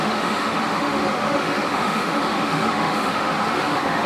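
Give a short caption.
A handheld butane torch burning with a steady hissing flame while heating vinyl rifle-wrap on a magazine so it softens and molds to the shape.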